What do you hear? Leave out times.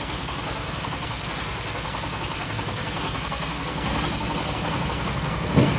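Engine-driven homemade bandsaw mill running steadily while teak is fed through the band blade.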